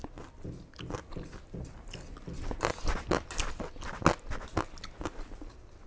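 Close-up mouth sounds of a person biting and chewing crisp fried food, with irregular crunches and a run of louder crunching about halfway through.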